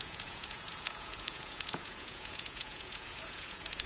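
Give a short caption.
Insects chirring in a steady high-pitched outdoor chorus.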